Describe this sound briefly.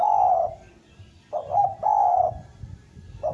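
Spotted dove (derkuku) cooing its territorial call.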